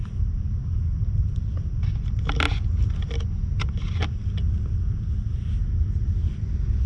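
Wind buffeting an action camera's microphone as a steady low rumble, with a cluster of sharp clicks and crackles about two to four seconds in.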